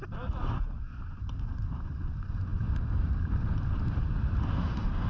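Wind buffeting an action camera's microphone while skiing downhill, a steady low rumble mixed with the hiss of skis sliding over packed snow, slowly growing louder as speed builds.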